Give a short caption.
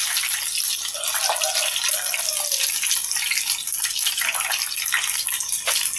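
Batter-coated tofu and mushroom pieces deep-frying in a wok of hot oil: a steady sizzle full of fine crackles.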